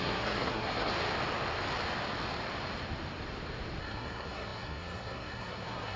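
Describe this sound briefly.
RS-25 liquid-hydrogen/liquid-oxygen rocket engine firing in a ground hot-fire test: a steady, loud rushing noise with no pitch to it, swelling and easing several times.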